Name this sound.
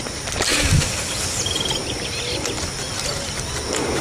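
fish splash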